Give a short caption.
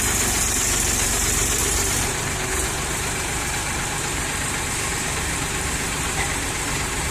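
Massey Ferguson 7250 tractors' three-cylinder diesel engines running while the hitched tractors pull against each other in a tug-of-war.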